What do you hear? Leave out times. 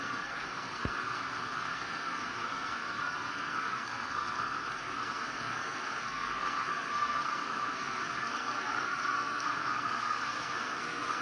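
HO-scale model freight train running past on its track: a steady whir and rolling of small wheels on the rails.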